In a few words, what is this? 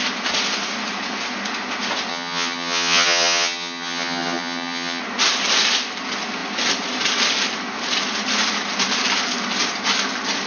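baking paper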